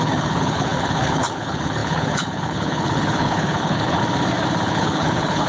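Small engine of a 1988 15-horsepower Craftsman garden tractor running steadily as it drives slowly past. Two brief clicks come about a second and a half and two seconds in.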